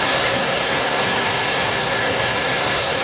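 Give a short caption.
1995 Cadillac Fleetwood's V8 engine idling steadily, heard up close in the engine bay, with a steady whine over the running noise. The engine is being run after a coolant refill to work trapped air out of the cooling system.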